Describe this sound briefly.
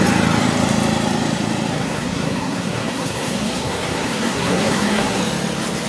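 A motor vehicle passing on the road.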